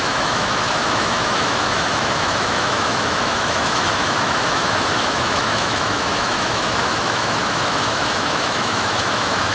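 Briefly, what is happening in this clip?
Rain falling steadily onto a flooded paved path, an even hiss of drops splashing into standing water.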